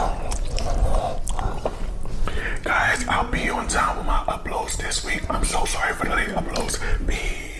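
Close-miked chewing of a mouthful of corn, with wet lip smacks and mouth clicks throughout.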